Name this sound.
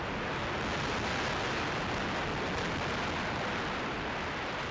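mining blast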